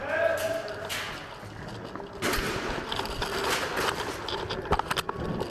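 Rustling and scuffing of a player's gear and footsteps while moving quickly, growing louder about halfway through, with a few sharp clicks near the end.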